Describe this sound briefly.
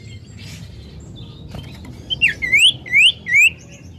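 Common iora calling.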